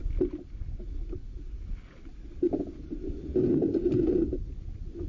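Water sloshing and slapping against the hull of a small boat at sea, with a sharp knock on the boat about half a second in and a louder stretch of splashing and knocking around the fourth second, over a steady low wind rumble on the microphone.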